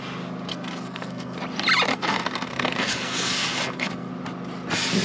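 Styrofoam packing insert scraping and rubbing against a cardboard box as it is worked loose and lifted out, in several scrapes with the longest about halfway through, over a steady low hum.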